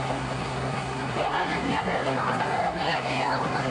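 An engine running steadily with a low drone, with several people talking over one another from about a second in.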